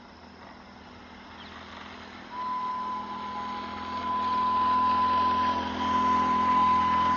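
WAP-5 electric locomotive approaching at full speed. Its horn sounds one long, steady note from about two and a half seconds in, over a low rumble that grows louder as the train nears.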